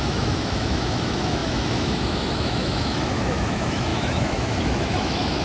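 Steady rushing of a river waterfall, with a low rumble of wind on the microphone.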